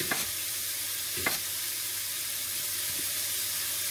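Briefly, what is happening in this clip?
Bacon frying in a pan with a steady sizzle.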